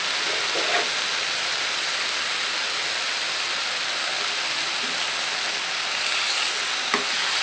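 Marinated paneer cubes sizzling in oil on a tawa over full flame: a steady frying hiss, with a light tap of the spatula near the end.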